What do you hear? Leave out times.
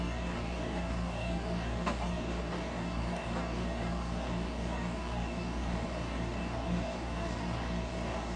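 Steady low hum and hiss of an old VHS camcorder recording during a pause in the action.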